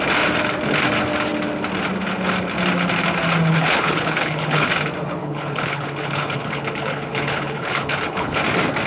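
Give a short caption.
Ikarus 280 bus heard from inside while under way.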